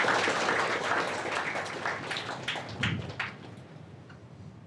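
Audience applauding, the clapping thinning to a few last claps and dying away about three and a half seconds in.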